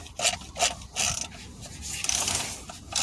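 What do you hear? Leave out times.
Socket ratchet clicking in long runs of rapid strokes, broken by short pauses, as it loosens the 10 mm bolts that hold an accelerator pedal to its bracket.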